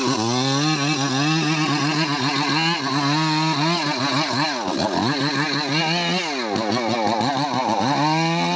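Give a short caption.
Two-stroke chainsaw running at high revs while cutting into the base of a large tree trunk, its note wavering with the load.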